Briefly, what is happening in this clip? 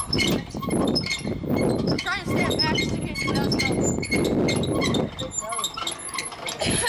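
Hand-cranked boat-trailer winch being wound in, its ratchet clicking over and over with a metallic ring as the boat is hauled up onto the trailer.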